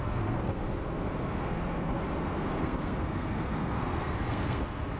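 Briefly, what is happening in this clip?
Wind rushing over the microphone of a camera on a moving vehicle, with steady road noise.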